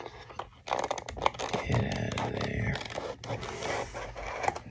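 Small cardboard model-car box being handled and opened, and its clear plastic inner tray slid out: a run of scrapes, rustles and small clicks starting about a second in.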